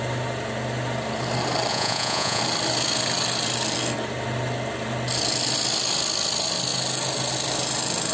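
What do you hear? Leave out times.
Wood lathe running while a gouge hollows the inside of a burl bowl: a steady motor hum under the rough hiss of the tool cutting wood. The cutting drops away briefly several times, leaving only the motor hum.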